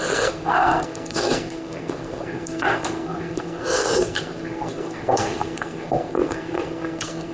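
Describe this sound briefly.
Close-up mouth sounds of eating by hand: chewing of fried tilapia and rice with sautéed mustard greens, coming in short irregular bursts.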